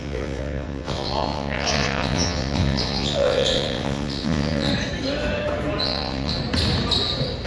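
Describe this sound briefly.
A basketball bouncing on a hardwood gym floor with sneakers squeaking, during a game, amid indistinct voices of players and spectators, all echoing in the large gym.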